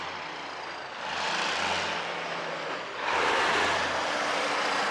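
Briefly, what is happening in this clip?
1979 International Transtar cabover semi tractor with its Cummins 290 diesel, accelerating and driving past without a trailer.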